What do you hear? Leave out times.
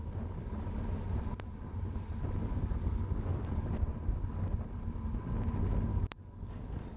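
Heavy wind buffeting on a bike-mounted camera's microphone while riding at about 30 mph in the rain, over the noise of tyres on wet road.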